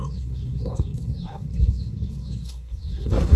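Small animal calls: short high peeping chirps repeating several times a second, with a few squeaky whimpers among them. A louder crackling rustle comes about three seconds in.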